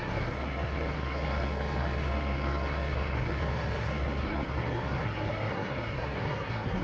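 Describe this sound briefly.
A steady low mechanical rumble and hum under a constant even hiss, with no strokes or changes.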